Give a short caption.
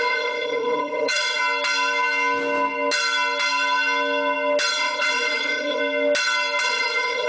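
A large church bell swinging full circle on its counterweighted wooden headstock.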